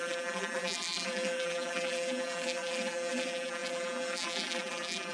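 Electric buffing wheel running steadily while a 5/8 stainless steel bar, sanded to 600 grit and dressed with wax compound, is polished against it. It makes a steady hum with a hiss over it.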